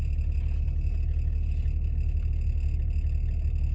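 Car engine running steadily, heard from inside the cabin as a low rumble, with a faint high whine over it.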